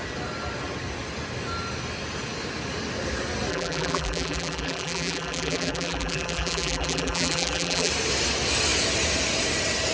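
Shinkansen train pulling out of the station, a steady rumbling running noise that grows louder about three seconds in and brighter as the train gathers speed past the platform.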